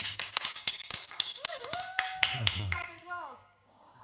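Two people clapping fast and irregularly and cheering with rising and falling whoops, heard through a video call's compressed audio; the applause dies away shortly before the end.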